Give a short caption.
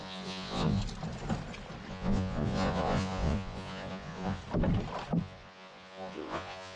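Solo canoe paddling in an Esquif Echo, working upstream against the spring-melt current.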